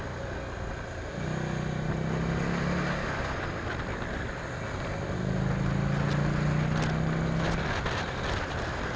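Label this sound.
motorcycle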